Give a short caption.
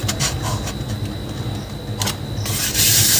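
A sheet of printer paper rustling and sliding on a tabletop under the hands as it is lifted, folded in half and pressed flat, in two main spells of papery hiss.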